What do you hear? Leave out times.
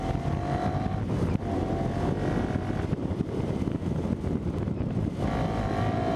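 Motorcycle engine pulling through several long accelerations, its note rising slowly in each, under heavy wind noise buffeting the microphone.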